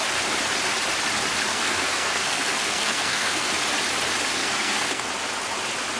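Fresh drinking water running steadily at a water-collection point, an even rushing splash that gets slightly quieter about four and a half seconds in.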